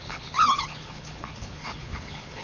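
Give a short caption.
Five-week-old mini goldendoodle puppies whining.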